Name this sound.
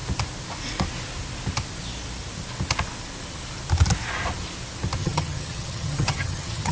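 keyboard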